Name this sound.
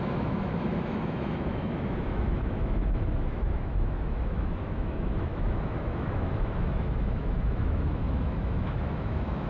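jet engine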